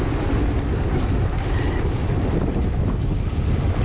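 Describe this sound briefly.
Motorcycle engine running steadily as the bike rides over a rough gravel and rock track.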